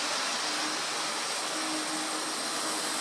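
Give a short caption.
Hornby OO gauge Class 91 model locomotive running at steady speed: the buzz of its electric motor and its wheels running on the rails as it pulls a heavy load of nine Mark 4 coaches and a DVT.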